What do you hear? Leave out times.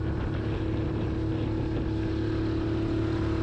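Honda 5 hp four-stroke outboard running steadily at cruising speed, pushing a small aluminium-hulled boat along, with the rush of water and wind over it.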